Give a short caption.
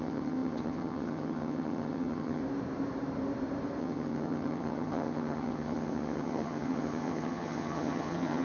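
South Western Railway electric trains: a Class 707 hums steadily on the far track.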